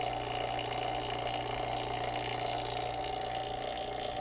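Small electric vacuum pump running steadily with an even hum, evacuating the hoses and refrigerant recovery tank of air and moisture.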